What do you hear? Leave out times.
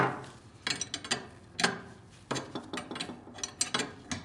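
Stainless steel tubing and compression fittings being handled and fitted.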